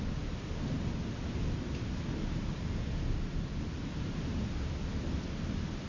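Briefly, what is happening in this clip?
Thunderstorm: steady heavy rain with a continuous low rumble of distant thunder underneath, swelling and easing slightly.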